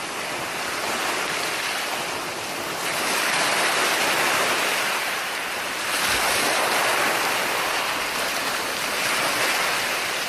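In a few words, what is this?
ocean waves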